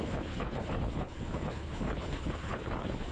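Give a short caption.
Strong wind buffeting the camera microphone, a dense, low-heavy rush that rises and falls in quick gusts.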